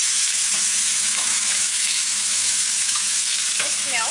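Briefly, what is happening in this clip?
Two meat chops frying in oil in a stainless steel pan: a steady, loud sizzle.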